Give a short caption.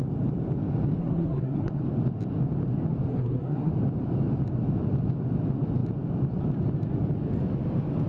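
Steady low cabin roar of an Airbus A330-300 in its climb after takeoff: engine noise and rushing airflow heard inside the cabin at a window seat over the wing.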